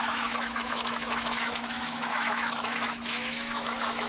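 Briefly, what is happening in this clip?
Syma remote-control toy jet ski zigzagging in a small pool: its small electric motor whirring at a steady pitch over the hiss and splash of the water it churns up.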